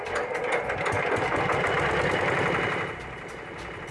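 Recorded sound of a petrol engine running, played through a car stereo's speakers to fake an engine on an electric car. It drops to a quieter level about three seconds in.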